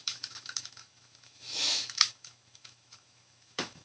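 Plastic parts of a Transformers action figure clicking and ticking as they are handled and worked, with a run of small clicks at first. A few heavier knocks near the end as the pieces are set down on the table.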